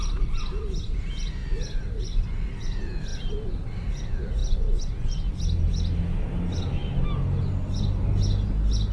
Wells-Next-the-Sea, Norfolk, UK - Well quayside
Sitting on the quayside on World Listening Day watching the mist lift over the boats at Wells. Binaural recording best enjoyed on headphones.